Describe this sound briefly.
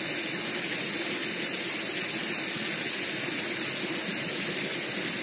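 Shallow stream flowing over pebbles and stones: a steady, even rush of running water.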